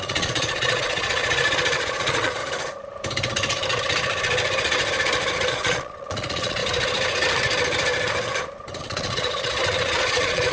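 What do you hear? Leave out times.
A belt-driven wood lathe spins a large wooden blank while a turning tool cuts into it, making a steady rough scraping and tearing of wood as shavings fly off.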